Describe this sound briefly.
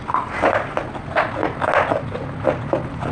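Close-miked biting and crunching of hard pieces of a baked clay gullak (money pot): sharp crunches.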